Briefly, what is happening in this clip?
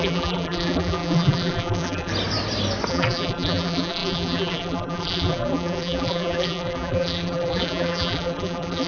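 Birds chirping: a steady, fast run of short, high chirps.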